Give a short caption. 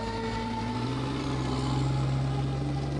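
Fire engine siren winding down, its tone falling slowly in pitch.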